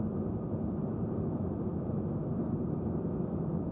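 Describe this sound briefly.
Steady low rumble of an Airbus A321's CFM56 jet engines and rushing air, heard inside the passenger cabin; the level holds even throughout.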